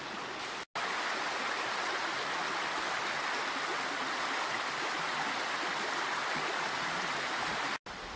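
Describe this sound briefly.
A forest creek running steadily over stones.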